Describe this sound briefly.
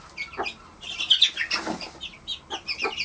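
Four-week-old Cuckoo Marans chicks cheeping constantly in rapid, high peeps.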